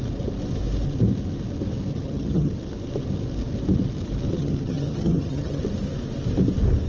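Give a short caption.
Heavy rain on a moving car, heard from inside the cabin: a steady low rumble of rain and road noise.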